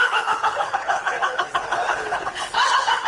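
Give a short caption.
People laughing in quick repeated ha-ha pulses.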